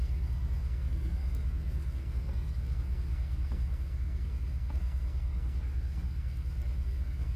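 Vehicle engine idling, a steady low rumble heard from inside the cab, with a lighter hiss of heavy rain over it.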